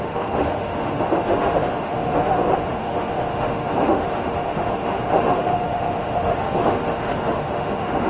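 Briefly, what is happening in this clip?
Cabin noise of a Toei Shinjuku Line train running at speed across a steel truss bridge: a steady noise of wheels on rail with a wavering hum, and a few clicks.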